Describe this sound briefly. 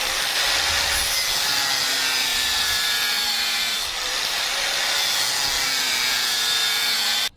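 A hot steel knife blade hissing and sloshing as it is quenched in a trough of water.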